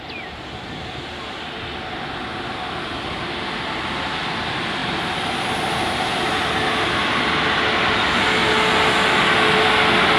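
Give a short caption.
Freight train of railway oil tank wagons rolling past, the wheels running on the rails and growing steadily louder.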